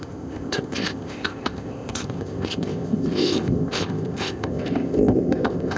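Socket ratchet wrench clicking in quick runs of strokes as it turns a bolt holding a steel valve-mount bracket on a tractor loader.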